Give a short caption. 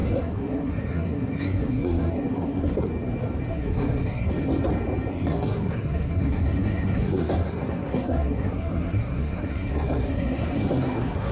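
Autorack freight cars rolling past close by: a steady rumble of the cars with wheels clicking and clacking over rail joints, and a faint steady high tone throughout.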